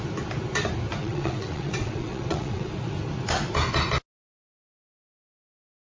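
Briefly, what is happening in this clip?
A metal spoon stirring and scraping in a stainless steel pot of sizzling curry.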